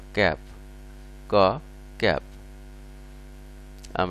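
Steady electrical mains hum throughout, under a voice saying a short word, 'book', four times in the first two and a half seconds.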